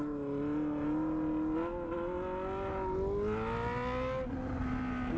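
Honda Hornet 600's inline-four engine with a stainless exhaust accelerating hard, its pitch climbing steadily for about four seconds and then dropping suddenly near the end.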